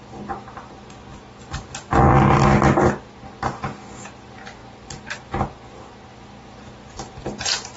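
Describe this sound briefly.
Gold foil origami paper being folded and creased by hand: faint, scattered crinkles and taps.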